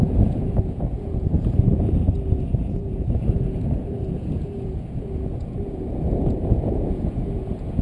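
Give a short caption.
Wind rushing over the microphone in flight.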